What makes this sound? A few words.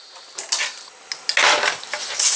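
rotary tool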